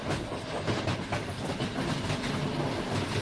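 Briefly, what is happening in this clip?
Passenger train carriage running on jointed track: wheels clattering over rail joints and points with a steady rumble.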